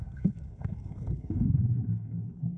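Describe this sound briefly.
Water heard underwater: a muffled rumble with gurgling and churning from a snorkelling swimmer's movements.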